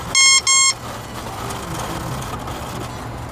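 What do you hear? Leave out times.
Brushless ESC arming beeps: a single beep.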